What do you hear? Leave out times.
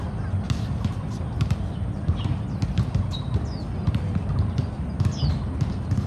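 Basketballs bouncing on an outdoor court, heard as irregular sharp thuds, with birds chirping and a steady low background rumble.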